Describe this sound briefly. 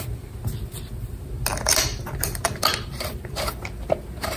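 Light clicks and taps of metal and plastic parts being handled as a Briggs & Stratton twin-barrel carburetor is lined up on its plastic intake manifold and its bolts are started with a nut driver. The clicks are scattered.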